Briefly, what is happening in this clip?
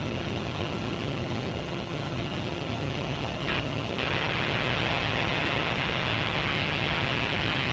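Steady drone of a high-wing light aircraft's piston engine and propeller in cruise, heard inside the cabin.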